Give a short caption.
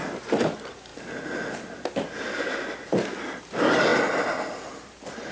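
Heavy, effortful breathing during handstand jump reps.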